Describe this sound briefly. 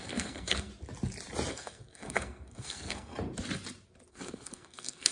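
Hands kneading, squeezing and stretching glossy slime: irregular wet clicks, crackles and squelches.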